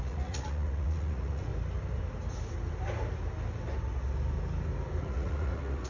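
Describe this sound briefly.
Large truck's engine running with a steady low rumble.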